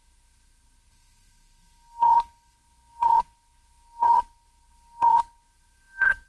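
Countdown-leader beeps counting down to the start of a TV commercial: four short beeps at one pitch, one a second, then a fifth, higher-pitched beep.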